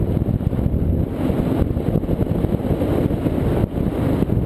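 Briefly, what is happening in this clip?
Cigarette Gladiator powerboat running at speed: a steady engine drone under wind and rushing water.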